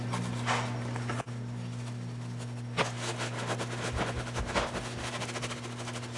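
A paper towel rubbing over a textured EVA-foam dragon egg, wiping off black wash: a quick rasping scrub that picks up about two and a half seconds in, over a steady low hum.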